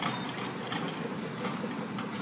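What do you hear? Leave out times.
Hydraulic demolition excavators working: a steady diesel engine drone with knocks and clatters of the bucket and rubble.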